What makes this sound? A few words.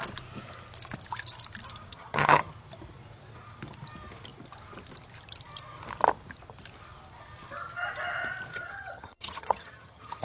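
rooster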